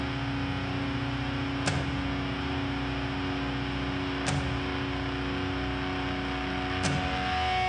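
Slow heavy metal: a heavily distorted guitar chord drones, with a drum-and-cymbal hit about every two and a half seconds, three hits in all. The chord changes near the end.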